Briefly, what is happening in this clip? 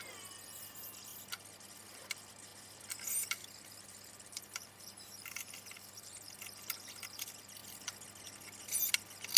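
Scattered clicks, taps and clattering knocks as wooden parts and hand tools are handled while plywood cabinet boxes are assembled at a workbench, over a steady low hum.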